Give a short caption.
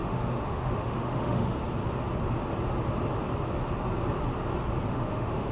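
Steady road and tyre noise heard inside a car cabin at highway speed, around 75–80 mph.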